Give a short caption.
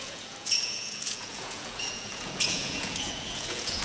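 Live basketball game sound in a gymnasium: the ball bouncing on the court, sharp knocks and clicks, and players' and benches' voices calling out, echoing in the hall.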